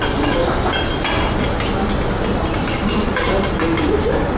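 Steak searing on a teppanyaki steel griddle with a steady sizzle, while the metal spatulas clink and scrape against the hot plate a few times. The sharpest clink comes about four seconds in.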